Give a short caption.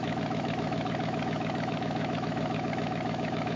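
2000 Chevy Silverado's 5.3-litre V8 idling cold through straight-piped true dual exhaust with no mufflers. It runs loud and steady, its tone shifting a little now and then.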